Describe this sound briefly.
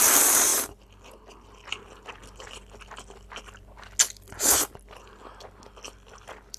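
Close-miked eating of spicy instant noodles.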